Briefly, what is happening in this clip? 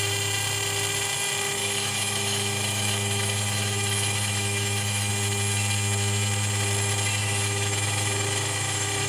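CNC router spindle running at high speed while its small engraving bit mills a pattern into a thin metal sheet.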